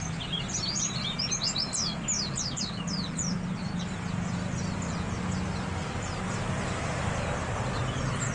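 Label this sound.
white-eye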